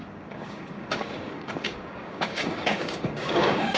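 A few light clicks and knocks from parts being handled and set down on a workbench, the loudest about two and a half seconds in, with a short rustle near the end.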